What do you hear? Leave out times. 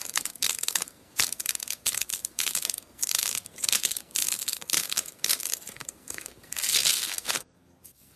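Soft slime being squeezed and pressed by hand, giving a rapid series of short crackles and pops as trapped air escapes.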